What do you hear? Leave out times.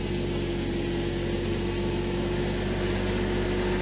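Bad Boy 4035h compact tractor's diesel engine running steadily, driving a PTO-powered Woodland Mills WG24 stump grinder.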